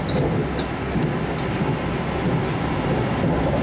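Passenger train running at speed, heard from inside the carriage: a steady loud rumble of wheels on the rails, with a few faint clicks in the first two seconds.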